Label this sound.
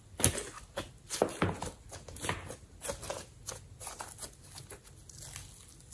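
slime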